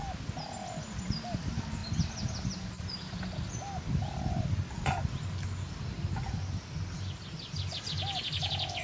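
Birds calling: a low call of a few short notes repeats three times, about four seconds apart, with higher chirps between and a fast trill near the end, over steady low background noise.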